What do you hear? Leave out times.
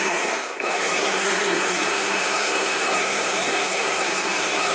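Small gas chainsaw running at high revs, the nose of its bar carving the rounded top of a two-inch green pine branch.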